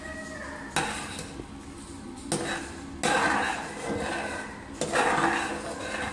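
A metal spatula stirring halwa in a nonstick pan, scraping across the bottom with a few sharp clinks where it knocks against the pan.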